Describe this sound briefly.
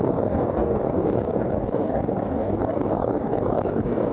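Steady loud rush of wind and engine noise at the open paratroop door of a military transport aircraft in flight, with a faint high steady whine over it.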